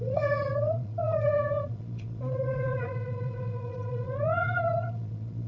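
A child's voice meowing like a cat three times, as if for a toy kitten: two short meows, then a long meow held level that rises near its end.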